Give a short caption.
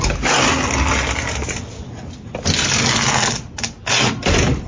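Rustling and scraping noise in two long stretches.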